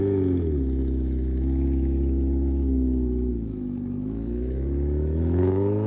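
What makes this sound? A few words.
motorcycle engine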